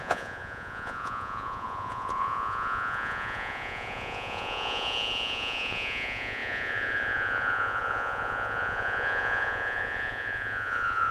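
An emergency-vehicle siren on a slow wail, a single tone sliding down, then up and down again over several seconds, above a low steady city hum. A couple of sharp clicks sound right at the start.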